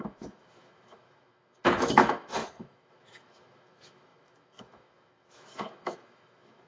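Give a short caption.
Ratchet with a 14 mm socket turning a gas tank lock-ring tool to unscrew a fuel pump cap: scattered metal clicks and knocks.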